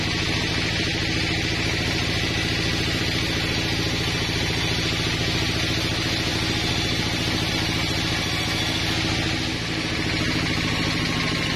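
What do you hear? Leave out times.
HAITA band sawmill running steadily and sawing lengthwise through a pine log: a constant machine hum under a hissing cut.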